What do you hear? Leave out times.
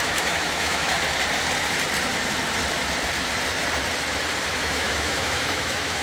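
Lionel O-27 Alco diesel model train running on its track: a steady rumble of wheels on rail over a low motor hum.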